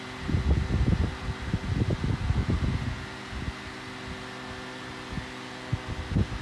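Two small 8-inch desk fans, a 1970s Lyvia and a 1980s unbranded model, running together on high: a steady motor hum and blade whir with several steady tones, broken by irregular low rumbles of wind noise.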